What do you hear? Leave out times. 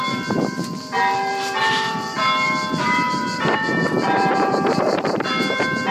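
Church bells ringing, struck many times in quick irregular succession, their tones overlapping and ringing on.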